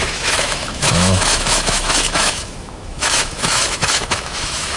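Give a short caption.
Paper tissue being crumpled and rustled in the hands, faint crinkling in bursts with a couple of short pauses.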